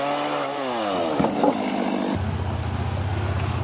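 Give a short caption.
Gas chainsaw cutting through old weathered wood, its engine pitch dipping and rising as it bogs in the cut and revs back up, with a couple of sharp knocks.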